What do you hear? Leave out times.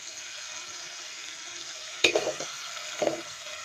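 Food sizzling steadily in hot oil in an iron kadai.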